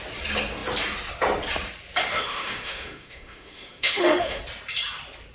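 Scattered light metallic clinks and rattles from a wire birdcage as animal claws grip and shift on its bars, loudest in a cluster about four seconds in.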